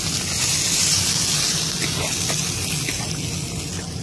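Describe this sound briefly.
Beef steaks sizzling as they sear in their fat on a flat steel teppan griddle. The sizzle runs steadily.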